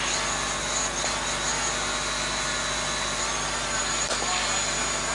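A steady, high-pitched drone of insects, with one sharp crack of a cricket bat striking the ball about four seconds in. A fainter click comes about a second in.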